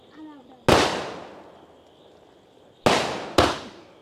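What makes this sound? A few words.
fireworks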